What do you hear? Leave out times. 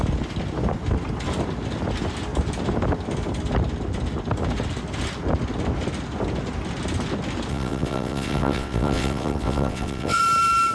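Class 08 diesel shunter and its train on the move: a continuous rumble with wheels clicking over rail joints.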